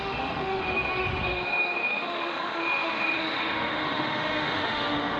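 Boeing 777 freighter's GE90 turbofan engines at taxi power: a steady jet roar with a whine that drifts slowly lower in pitch.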